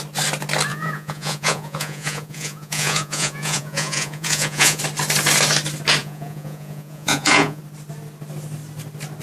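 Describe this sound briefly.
Scissors snipping through a sheet of paper in a run of short cuts.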